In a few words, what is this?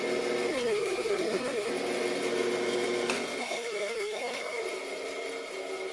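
band saw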